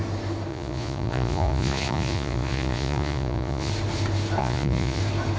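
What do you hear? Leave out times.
Cloth rubbing and wiping across a glass cooktop as it is dried, with a few light knocks.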